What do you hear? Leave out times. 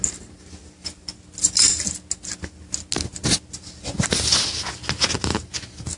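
Nile monitor grabbing and eating a fuzzy mouse among bark and wood chips: scattered sharp clicks and scratches.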